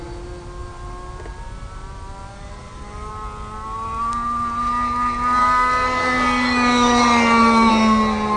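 Nitro (glow) RC model airplane engine buzzing, growing louder about halfway through, with its pitch sagging a little near the end.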